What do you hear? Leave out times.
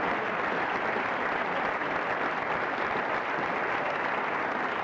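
Loud, steady applause from many people clapping at once.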